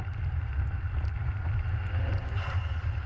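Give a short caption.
Nissan Juke driving fast on snow-covered ice: a steady, heavy low rumble of tyres, engine and wind, with scattered light ticks.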